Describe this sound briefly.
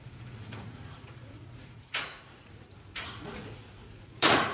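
Long steel channel sections being unloaded and set down on the ground: four metal clangs and clatters.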